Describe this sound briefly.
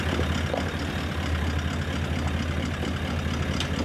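Toyota LandCruiser 76's engine running at low revs as it crawls slowly over a rough dirt and rock 4WD track, with a few light clicks.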